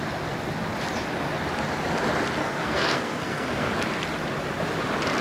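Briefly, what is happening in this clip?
Steady rushing of a large, fast-flowing river.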